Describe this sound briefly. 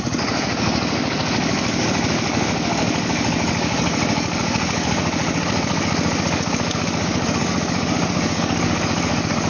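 Small rice combine harvester's engine and cutting and threshing machinery running steadily while it harvests standing rice.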